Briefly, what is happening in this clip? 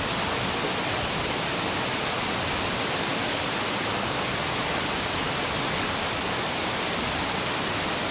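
Steady rushing of a rocky forest river, an even hiss with no breaks.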